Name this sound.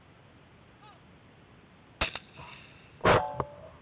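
shotgun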